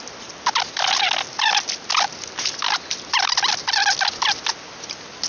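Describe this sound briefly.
Handling noise while a hooked carp is played on rod and reel: irregular groups of crackling, rustling bursts close to the microphone.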